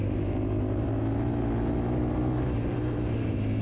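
Honda CRF300L's single-cylinder four-stroke engine running at steady revs under load as the motorcycle climbs a dirt road.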